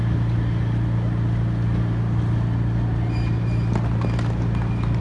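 Urban street ambience at a tram stop: a steady low hum under traffic noise. From about three and a half seconds in, a run of footsteps clicks on the paved platform as people walk past.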